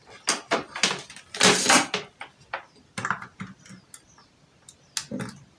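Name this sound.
drill handling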